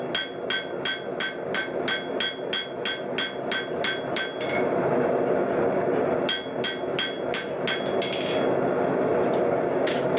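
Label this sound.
hammer on anvil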